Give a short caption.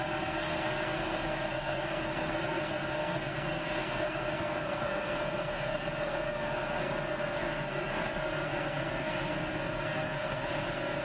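Race car engine running at a steady high-speed cruise, over a constant rush of wind and tyre noise.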